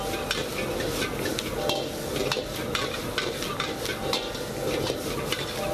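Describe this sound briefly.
Vegetables sizzling in a hot wok as a metal ladle stirs and tosses them, the ladle scraping and clacking against the wok many times: stir-frying the vegetables for jjamppong.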